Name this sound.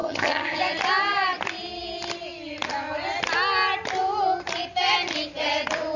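singing women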